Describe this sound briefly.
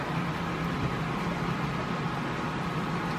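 Steady low mechanical hum of room background noise.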